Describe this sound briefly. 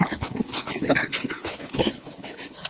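Rustling and irregular light clicks and knocks as racing-harness straps and buckles are worked through the slots of a bucket seat, with close, heavy breathing.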